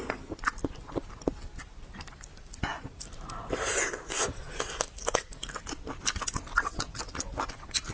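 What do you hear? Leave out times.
Close-miked chewing and biting of spicy braised beef bone marrow and meat, with many sharp wet mouth clicks.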